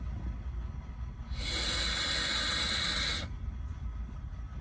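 A draw on a sub-ohm vape: the Freemax Maxus Max Pro firing a Cloud Beast King tank, giving a steady hiss of air pulled through the coil that lasts about two seconds and stops suddenly.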